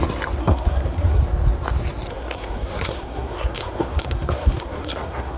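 A child chewing a mouthful of rice and fish curry, with many short wet clicks of the mouth, while his fingers mix rice on a ceramic plate.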